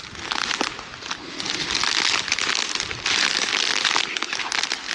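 Dry reeds and grass crackling and rustling, with two denser swells of rustling about two and three and a half seconds in.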